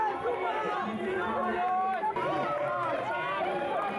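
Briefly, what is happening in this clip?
A crowd of people talking and calling out over one another, many voices at once with no single speaker standing out.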